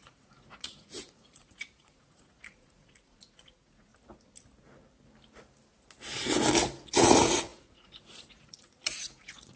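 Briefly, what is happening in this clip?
A person eating noodles: chewing, with a series of short loud slurps.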